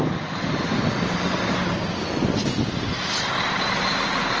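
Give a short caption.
Heavy truck's diesel engine running steadily.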